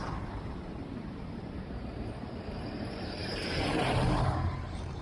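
Wind rumbling on the microphone of a moving bicycle, with street traffic behind it. A jeepney passes close alongside, and its engine swells to the loudest point about four seconds in, then fades.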